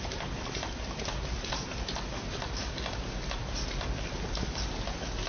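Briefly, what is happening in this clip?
Entlebucher Mountain Dog mother licking her puppies: irregular small wet clicks and smacks.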